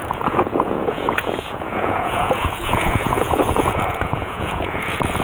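Irregular light clicks and knocks over a steady rustling hiss: handling noise from a fly rod and reel while a hooked bass is played on the line.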